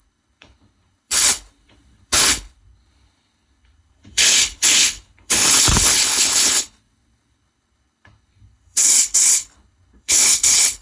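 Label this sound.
spray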